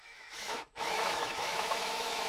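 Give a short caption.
Milwaukee cordless drill spinning a 2 1/8-inch Drill Hog hole saw into wood, with a steady motor whine.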